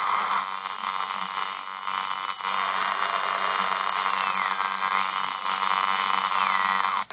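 Harsh static hiss with a thin high whistle running through it that drops in pitch, comes back up, then slides down. The hiss cuts out suddenly near the end and a short burst of static follows.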